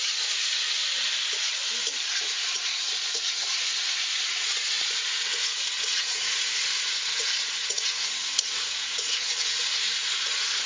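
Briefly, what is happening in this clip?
Spice-coated potatoes and vegetables sizzling steadily in hot oil in a kadai.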